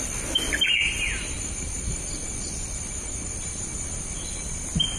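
Insects, crickets or cicadas, give a steady high-pitched drone, and a bird calls twice with short, sharp notes that drop in pitch: once about half a second in and again near the end.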